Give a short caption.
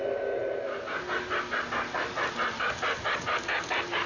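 Model train cars rolling on three-rail O-gauge track, a steady low rumble.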